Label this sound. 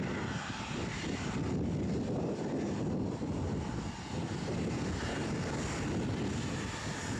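jet airliner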